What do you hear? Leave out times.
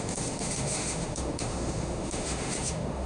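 Scattered sharp clicks and crackles as a hand presses and pulls apart baked cinnamon rolls on a tray lined with baking paper, with the crisp tops and the paper crackling under the fingers.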